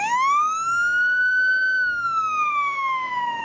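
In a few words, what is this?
siren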